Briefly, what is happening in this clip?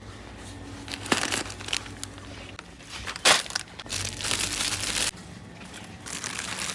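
Crinkling plastic food packaging and clatter from a wire shopping cart as groceries are handled, with scattered clicks and knocks over a low steady hum.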